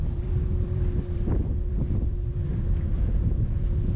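Wind buffeting the microphone over water rushing and slapping along the hull of a sailing yacht under way, with a steady hum running underneath.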